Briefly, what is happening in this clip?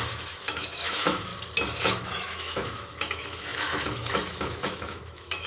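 Flat metal spatula scraping and clinking against a metal pan at irregular strokes, stirring a thick chicken and jackfruit-seed curry as it is fried down, with a low sizzle under it.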